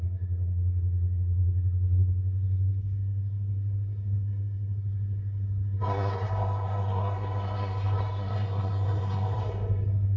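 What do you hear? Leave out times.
Diesel locomotive's air horn sounding from an approaching train.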